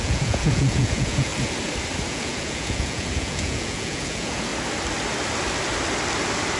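Heavy rain pouring down, a steady dense hiss of a downpour falling on a gravel driveway and grass.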